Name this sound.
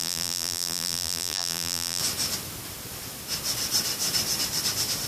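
pencil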